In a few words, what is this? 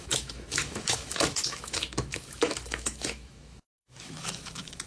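slime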